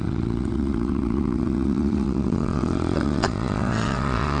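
Motorcycle engine running, then accelerating from about three seconds in, its pitch rising steadily. A sharp click about three and a half seconds in.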